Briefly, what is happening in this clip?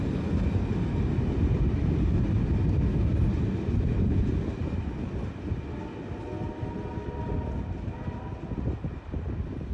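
Passenger carriages of a heritage train rolling past on steel rails, the wheels clattering over the track.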